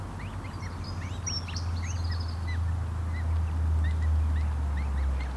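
Birds chirping in many quick, short calls, over a steady low droning rumble that swells around the middle and then eases.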